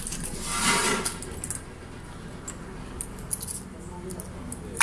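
Kitchen clatter of metal utensils and dishes clinking as the cook prepares udon at the stove, with scattered light clicks and one loud metallic clank that rings briefly near the end.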